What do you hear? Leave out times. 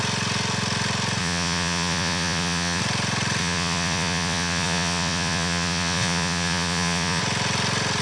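The small gas engine of a front-tine garden tiller running steadily under load as its tines churn through dry soil.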